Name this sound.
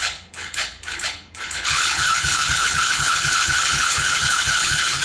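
ATV engine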